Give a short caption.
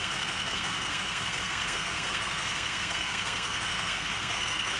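2005 Ford F-350's 6.0 L Power Stroke V8 turbo-diesel idling steadily. It has an injector misfire, with cylinders two and four weak on the power balance test.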